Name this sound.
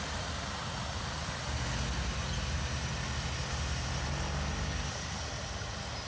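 garden tractor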